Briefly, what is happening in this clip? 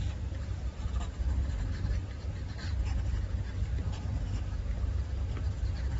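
A coloured pencil scratching faintly across paper in short shading strokes, over a steady low hum.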